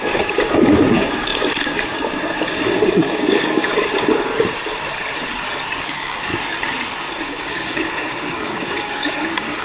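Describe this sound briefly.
Water in a swimming pool heard through an underwater camera.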